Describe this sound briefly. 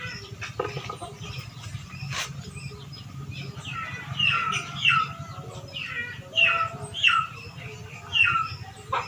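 Chickens clucking and calling at intervals.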